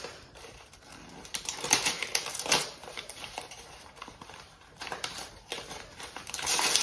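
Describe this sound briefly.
Gift wrapping paper crinkling and tearing as a small child unwraps a present, in irregular crackly bursts.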